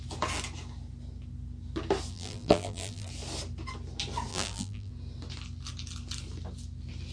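Cardboard and paper packaging being handled: scattered short rustles and light knocks as a kit box and its paper inserts are moved about, the sharpest knock just under two and a half seconds in, over a steady low hum.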